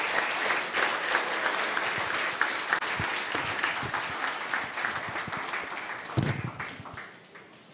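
Audience of seated students applauding, a dense patter of many hands clapping that dies away about six and a half seconds in, with a brief low bump just before it ends.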